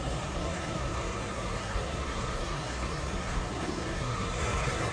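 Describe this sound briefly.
Airliner jet engines running with a steady rush and a high whine.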